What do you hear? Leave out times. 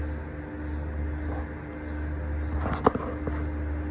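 CNC milling machine homing its axes.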